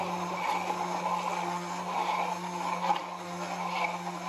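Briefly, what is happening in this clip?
Hand-held immersion blender running steadily in a tall plastic beaker, emulsifying eggs, lemon and sunflower oil into thick mayonnaise.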